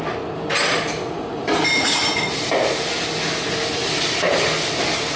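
Kitchenware being handled at the sink: four or five separate clatters and knocks of pots and dishes. Zero and a half, about one and a half seconds in, rings on briefly.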